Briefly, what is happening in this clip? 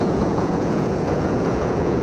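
Steady rumble of a longboard's 64 mm Five-O Classic urethane wheels rolling fast over asphalt, mixed with an elevated subway train running on the steel viaduct overhead.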